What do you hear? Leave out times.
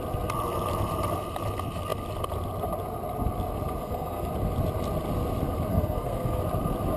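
Wind buffeting a camera microphone at speed over the rumble of mountain-bike tyres rolling down a dirt track, with scattered knocks and rattles from the bike going over bumps.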